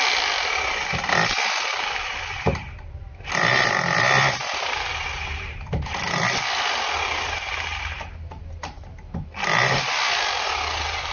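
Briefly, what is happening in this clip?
Hanbo 920W three-function rotary hammer in chisel mode, its pointed chisel hammering into the edge of a concrete slab.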